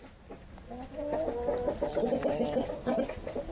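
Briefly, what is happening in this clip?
Chickens clucking in a series of short, repeated calls.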